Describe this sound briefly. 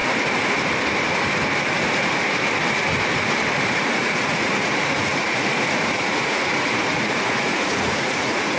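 Heavy rain falling in a steady, dense downpour.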